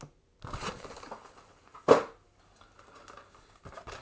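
Action-figure boxes with plastic blister windows being handled and swapped, the plastic crinkling and rustling, with one sharp, loud crackle about two seconds in.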